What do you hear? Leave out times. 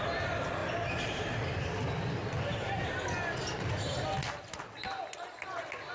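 A basketball bouncing on a hardwood gym floor, with the chatter of players and spectators echoing through a large hall.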